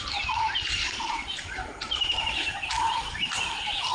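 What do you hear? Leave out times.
Several birds calling together: quick descending runs of high chirps and a steady string of lower repeated notes, over a low background rumble.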